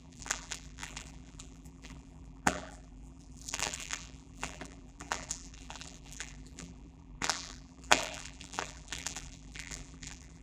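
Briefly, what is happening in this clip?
Fresh plain powder blocks being crushed by hand.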